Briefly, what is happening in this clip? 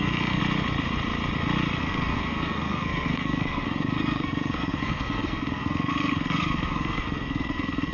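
2009 Yamaha YZ450F's single-cylinder four-stroke engine running while ridden. Its revs rise and fall as the throttle is worked.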